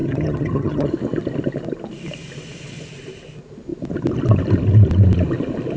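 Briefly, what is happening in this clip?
Scuba diver breathing through a regulator underwater: a short hiss on each inhale.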